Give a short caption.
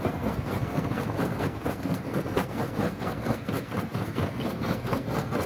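Jaw crusher running under load: a loud, continuous clatter of stone being broken, made of dense, rapid knocks over a steady machine rumble.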